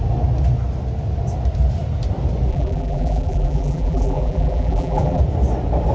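Passenger-cabin sound of an MTR Q-train electric multiple unit on the move: a steady low rumble of wheels on rail with faint clicks, growing louder over the last couple of seconds.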